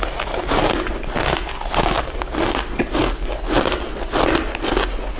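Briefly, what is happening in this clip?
Mouthfuls of crunchy crushed ice being bitten and chewed close to the microphone: dense, irregular crunching that keeps up without a break.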